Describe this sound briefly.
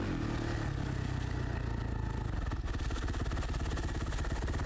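Handheld camera rushed through dry fallen leaves: steady rustling, scuffing and crunching of leaves with heavy handling rumble, broken by many small knocks and scrapes.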